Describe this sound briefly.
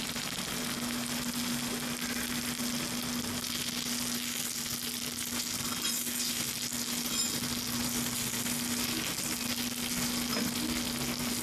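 Onions, tomatoes and spices frying in oil in a miniature metal kadai, sizzling and crackling steadily as a small slotted metal spatula stirs them.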